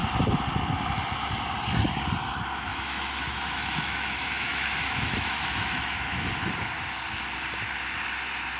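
Telehandler's diesel engine running as the machine drives away, fading slowly, with gusts of wind buffeting the microphone.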